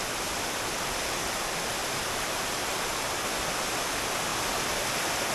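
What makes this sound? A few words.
stream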